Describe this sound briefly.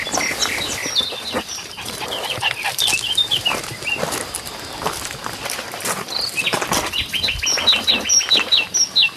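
Small birds chirping in quick runs of short, high notes.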